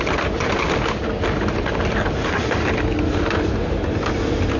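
Plastic-and-card blister packs of toy cars clicking and crinkling against each other and their metal peg hooks as they are flipped through by hand, with a faint steady hum behind.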